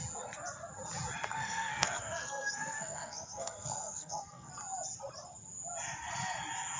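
Chickens calling, a rooster crowing among them, with a dip in the calls about four and a half seconds in.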